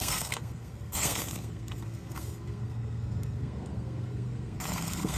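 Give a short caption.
Plastic shopping bag rustling and crinkling as packages are taken out and put down on a table, with a few sharp knocks as items are set down.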